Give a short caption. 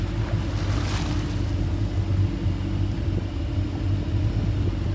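A boat's engine running steadily at low speed, with water washing around the hull and wind on the microphone.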